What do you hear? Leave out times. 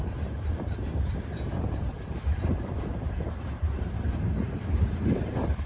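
Hopper cars of a freight train rolling past close by: a steady rumble of steel wheels on rail with irregular knocks and clanks from the wheels and couplings.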